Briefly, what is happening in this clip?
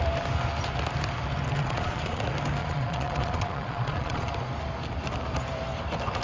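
HO-scale model freight cars rolling past on metal track, their wheels clicking irregularly over the rail joints and curves.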